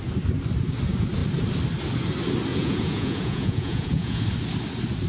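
Wind buffeting the camera microphone in a heavy, uneven rumble, over the hiss of ocean surf breaking on the beach; the surf wash grows louder from about half a second in.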